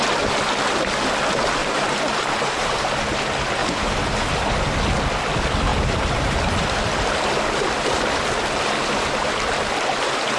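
Shallow muddy water splashing and churning continuously as a person wades and works a fishing line in it, with a heavier low rumble about halfway through.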